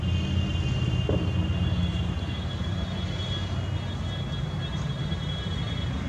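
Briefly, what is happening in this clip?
Steady rumble of road traffic.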